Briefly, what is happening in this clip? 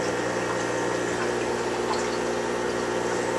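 Aquarium filter running: a steady hum with water trickling, even throughout.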